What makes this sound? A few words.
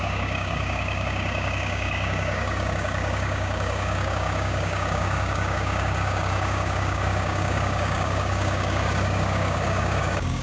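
engine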